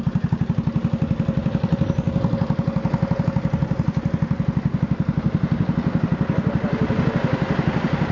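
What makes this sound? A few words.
engine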